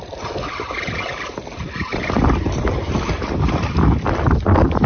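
Water splashing and sloshing, with wind buffeting the microphone, growing louder about two and a half seconds in.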